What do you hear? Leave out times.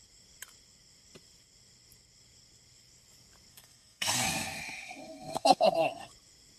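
Night chorus of crickets and other field insects, a steady shrill trilling at several pitches.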